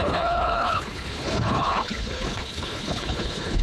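Knocks and rustling as a wheeled wooden outhouse is lifted and carried through poultry netting, with two pitched rising-and-falling calls in the first two seconds and a low thump near the end.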